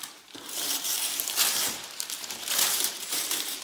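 Gift wrapping paper and tissue paper being torn and crumpled as presents are unwrapped, in uneven bursts of rustling.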